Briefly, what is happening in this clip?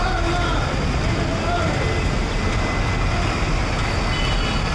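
Steady low rumble of idling diesel bus engines at a busy bus stand.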